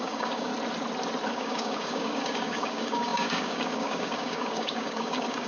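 Young jackfruit curry simmering in a pan, a steady bubbling hiss, as a wooden spatula stirs through the jackfruit pieces in the spiced liquid, with a couple of light knocks about three and a half seconds in.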